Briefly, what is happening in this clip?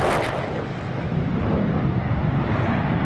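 Jet noise from the MiG-29UB's twin Klimov RD-33 turbofans as it flies a go-around pass.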